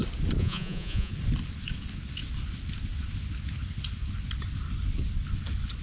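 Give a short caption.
Two people eating grilled fish with chopsticks: scattered faint clicks and chewing over a steady low rumble.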